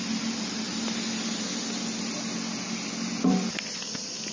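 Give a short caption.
Steady high-pitched chirring of insects.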